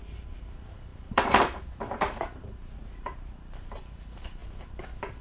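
A tactical pen being set down and items handled in the unboxing carton: a loud clatter a little over a second in, a sharper knock about two seconds in, then scattered light clicks and taps.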